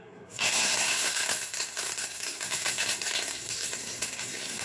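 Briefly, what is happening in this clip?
Chopped onions, tomatoes and curry leaves dropped into hot oil in a clay pot, sizzling loudly as they hit.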